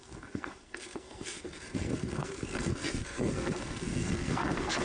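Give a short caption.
Downhill mountain bike rattling over a rough dirt trail.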